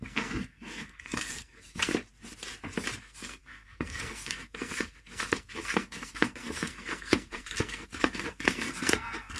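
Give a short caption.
Hands kneading and squeezing a soft, wet biscuit dough on a floured worktop.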